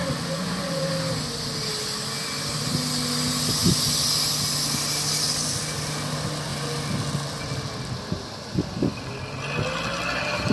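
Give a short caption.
Tata Hitachi TL340 wheel loader's diesel engine running and revving up and down as it works a gravel pile.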